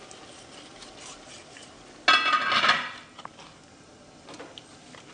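Kitchen clatter of dishes and utensils being handled, with one sudden loud ringing clatter a little over one and a half seconds in that fades within about a second, then a few small clicks.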